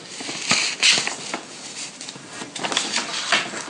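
Pencil writing on paper in short scratchy strokes, coming in two clusters, with a sharp, loud stroke about a second in.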